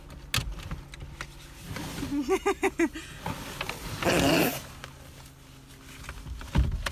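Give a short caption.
Bags and a fabric rucksack being pushed and packed into the back seat of a car: rustling and shuffling with a few sharp thumps.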